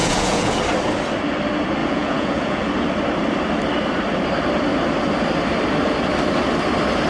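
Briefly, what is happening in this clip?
A Class 90 electric locomotive hauling a container freight train passes close by at speed.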